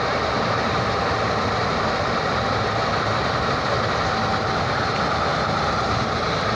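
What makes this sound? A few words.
truck engine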